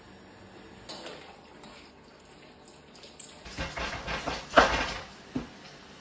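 Wooden spatula stirring and beating thick cassava starch paste in a metal frying pan on a gas hob. A run of scraping knocks begins a little over halfway in, with the loudest knock about three-quarters of the way through.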